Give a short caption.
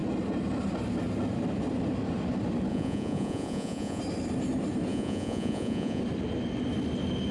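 CSX intermodal freight train's double-stack well cars rolling past: a loud low rumble of wheels on rail.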